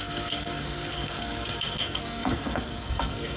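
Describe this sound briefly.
Bean sprouts sizzling in a non-stick wok as a wooden spatula stirs and tosses them. Frequent light knocks and scrapes of the spatula against the pan come over a steady frying hiss.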